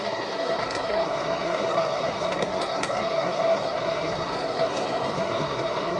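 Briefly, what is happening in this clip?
REX 6590 gear-driven pipe threading machine running steadily, turning a pipe while it is cut off with the carriage-mounted cutter wheel. A constant gear whine with a few faint clicks.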